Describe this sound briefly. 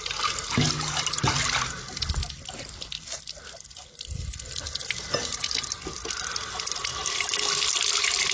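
Water from an IBC tank's outlet pipe pouring and splashing into a metal pot.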